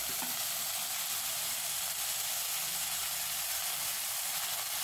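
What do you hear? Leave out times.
Chopped vegetables sizzling steadily in hot oil in a saucepan.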